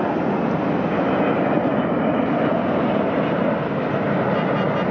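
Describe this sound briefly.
Airbus A380 on final approach, its four turbofan engines making a steady jet rumble that grows louder as the airliner comes in low and passes overhead.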